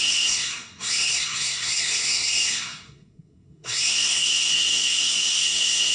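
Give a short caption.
Electric mini food chopper whining as it chops dried herbs, seasonings and grated Parmesan, run in pulses: two quick blips.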